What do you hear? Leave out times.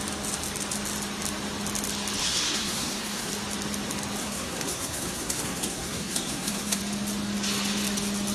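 Robotic arc welding on a steel forklift chassis: the welding arc gives a steady crackling sizzle, over a constant machine hum.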